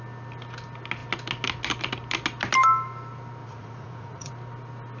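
Typing on a computer keyboard: a quick run of keystrokes starting about a second in, followed near the three-second mark by a short three-note chime from the Babbel language app, signalling that the typed answer was accepted.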